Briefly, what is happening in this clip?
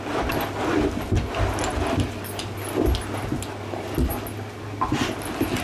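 Two dogs play-wrestling on carpet: scuffling, mouthing and soft dog noises, with a few irregular soft thumps.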